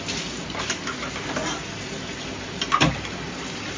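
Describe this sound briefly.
A metal ladle stirring chunks of stew vegetables in a metal pot, scraping and clinking against the pot's sides, over a steady hiss.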